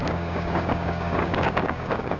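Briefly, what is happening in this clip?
Rebuilt Mercury 135 hp two-stroke V6 outboard running steadily under way, during its break-in, with wind buffeting the microphone and water rushing past the hull.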